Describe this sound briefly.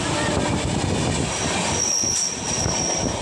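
A WAP-7 electric locomotive's horn sounds two long blasts.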